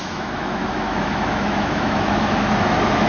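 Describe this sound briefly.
High-pressure jet wash spraying water onto a truck cab.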